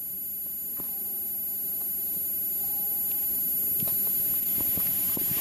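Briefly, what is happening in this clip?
Recording background noise: a steady high-pitched whine over hiss that slowly grows louder, with scattered sharp clicks.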